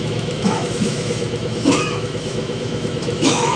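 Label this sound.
cough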